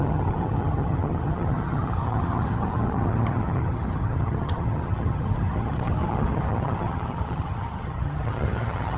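Steady low rumble with a hiss of background noise, like traffic or a busy street heard through the open shop, with a few faint clicks; it drops away suddenly at the end.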